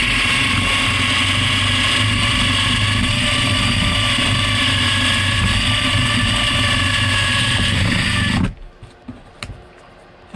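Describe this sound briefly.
Cordless drill boring into a wooden cabinet panel: three short bursts.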